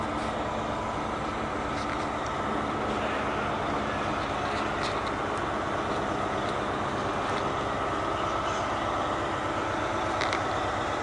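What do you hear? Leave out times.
British Rail Class 60 diesel locomotive 60074 with its engine running steadily, with a few short clicks over it.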